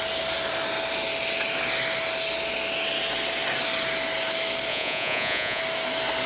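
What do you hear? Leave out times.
Shark vacuum cleaner with its crevice tool running steadily with a high whine, sucking at a pile of sequins and confetti on carpet, with crackly rattling and a few sharp clicks as pieces are drawn into the nozzle.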